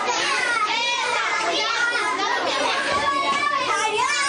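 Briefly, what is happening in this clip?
Many children shouting and chattering at play, their voices overlapping so that no single voice stands out.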